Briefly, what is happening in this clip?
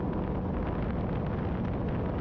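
Sea-Doo RXP-X 300 personal watercraft's supercharged Rotax 1630 ACE three-cylinder engine running hard under way, with water rushing and spraying along the hull.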